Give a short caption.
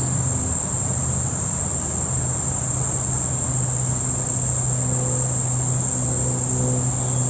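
Insects calling in a steady, high-pitched, unbroken chorus.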